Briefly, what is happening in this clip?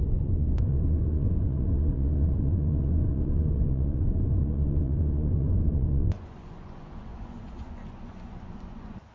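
Road noise inside a car cruising at highway speed: a loud, steady low rumble of tyres and engine with a constant hum.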